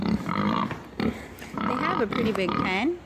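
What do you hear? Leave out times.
Several market hogs grunting at close range in quick succession.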